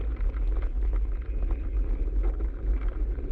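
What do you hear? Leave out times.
Bicycle ridden fast along a dirt trail: heavy wind rumble on the microphone, with rattling clicks as the bike goes over bumps.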